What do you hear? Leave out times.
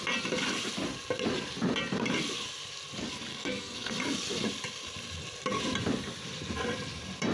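Cubed potatoes and peas sizzling in oil in a metal pot, with a metal ladle scraping and clinking against the pot again and again as they are stirred. They are being fried so that they soften.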